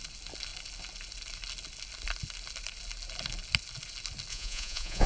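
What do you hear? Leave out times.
Underwater ambience heard through a camera housing: a steady fine crackling with scattered sharp clicks. A few low surges of water noise come and go.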